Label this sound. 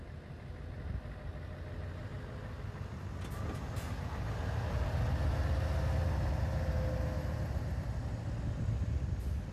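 truck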